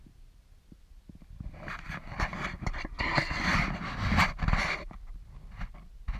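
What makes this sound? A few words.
car door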